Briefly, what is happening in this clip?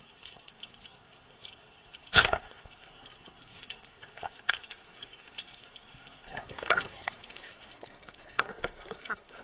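Underwater sound through a diving camera.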